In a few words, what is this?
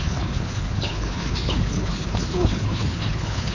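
bird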